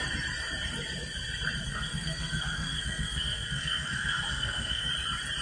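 Sawmill band saw machinery running: a steady high whine over a low rumble.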